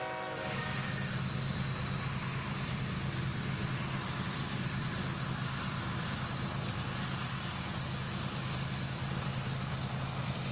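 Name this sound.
freight train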